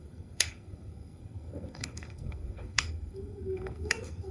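A few sharp, separate clicks, about a second apart, from the thumb safety of a KWA 1911 Mark II gas blowback airsoft pistol being flicked as it is handled.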